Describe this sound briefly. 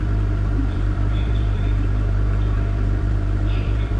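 Steady low hum of running aquarium equipment, the air supply for the tank's sponge filters.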